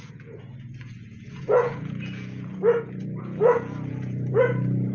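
A dog barking, five short barks about once a second, over a steady low hum that gets louder from about two seconds in.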